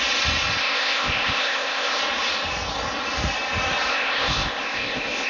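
Radio-controlled model J-10 jet flying overhead, its engine giving a steady whine with many even overtones.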